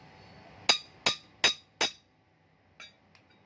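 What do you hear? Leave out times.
Hand hammer striking a steel knife blade's tang on an anvil block: sharp, ringing metal-on-metal blows.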